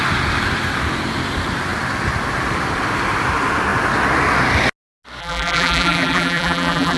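Outdoor street ambience: wind buffeting the phone's microphone over a steady hiss of distant traffic. The sound cuts out for a split second about four and a half seconds in, then resumes.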